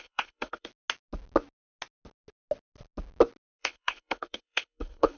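Dry percussive clicks and knocks in a repeating rhythmic pattern, like a sparse percussion beat. A low thud comes in each cycle, about every two seconds.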